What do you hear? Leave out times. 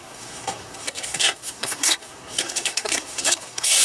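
Cordless electric screwdriver running in short bursts, backing screws out of a sheet-metal heater cabinet.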